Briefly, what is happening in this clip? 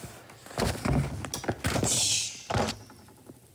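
Handling noise: scattered thunks, knocks and rustling as the camera and toys are moved about.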